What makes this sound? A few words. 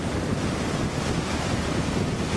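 wind, birds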